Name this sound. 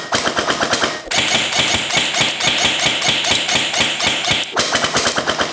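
airsoft gun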